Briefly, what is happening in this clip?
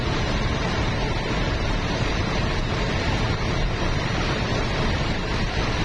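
Steady rush of wind and tyre noise from a vehicle travelling at speed on a smooth road, even and unbroken throughout.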